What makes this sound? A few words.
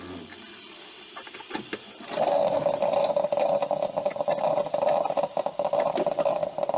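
machine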